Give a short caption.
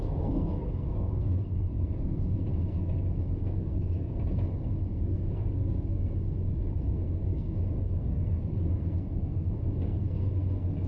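ICE 1 high-speed train running at speed, heard inside a passenger coach as a steady, loud rumble with a low hum.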